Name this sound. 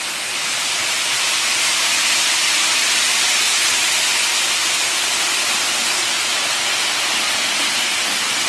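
model train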